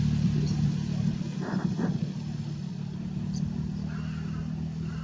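A motor engine running with a steady low hum, slowly fading over several seconds. Two short, sharper sounds come about one and a half seconds in.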